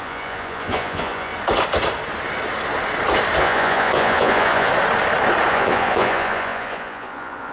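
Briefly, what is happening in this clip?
Diesel railcar running past on the track, its wheels clacking over rail joints in a series of sharp clicks.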